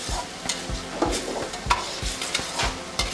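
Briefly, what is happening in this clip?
A steel ladle stirring and scraping Maggi noodles around a black iron wok over a gas flame, with the sizzle of the frying broth underneath.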